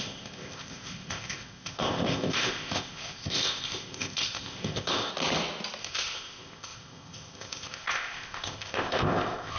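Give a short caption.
Hands handling a Philips DreamStation CPAP machine, its hose and power cord: scattered plastic clicks, taps and rustling.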